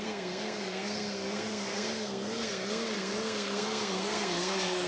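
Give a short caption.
Pulling truck's engine running hard under load, its pitch holding high and wavering quickly.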